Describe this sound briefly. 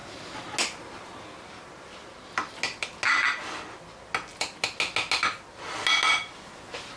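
A kitchen utensil clinking and scraping against a glass dish while mashed-potato filling is cut into portions in it. It comes as scattered sharp taps.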